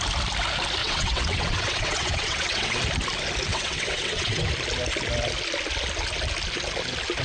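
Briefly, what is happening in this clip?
Shallow creek trickling over rocks and gravel in a steady, babbling flow.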